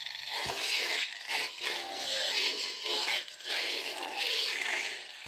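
Lightsaber sound font from a Kylo Ren-style saber's Proffieboard, played through its 28mm bass speaker. A rough, crackling unstable hum gives way about half a second in, after a sharp click, to loud whooshes that swell and fade about once a second, with another click near the end.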